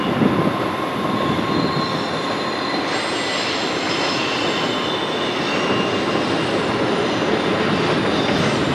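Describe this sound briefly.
Double-stack intermodal freight train's cars rolling steadily through a curve, the steel wheels squealing against the rail in thin high tones over the rumble of the train.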